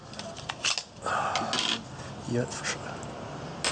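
Small parts of a fire piston being handled on a wooden tabletop: a few light clicks and taps, with a short scraping rub about one and a half seconds in.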